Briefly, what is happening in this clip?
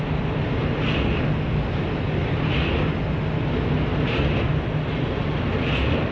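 Steady low rumble and rushing water from a large container ship's stern as it passes slowly, its propeller churning the water.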